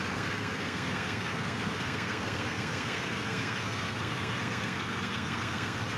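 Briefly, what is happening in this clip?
Portable concrete mixer with a lift hopper, its engine running steadily with a low hum.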